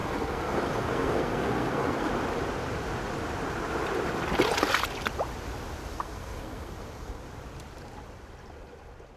淡水海關碼頭, New Taipei City - Waves
Wind, Waves, Small pier
Sony PCM D50